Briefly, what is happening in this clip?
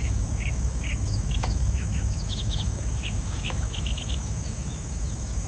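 Steady high-pitched insect drone, with bunches of quick bird chirps coming and going over it and a faint low hum beneath.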